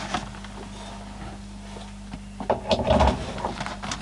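Handling noise from the opened plastic calculator case being moved on the bench: a short cluster of knocks and clatter about three seconds in, over a steady low hum.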